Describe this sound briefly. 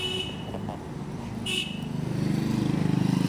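A motor vehicle passes on a road.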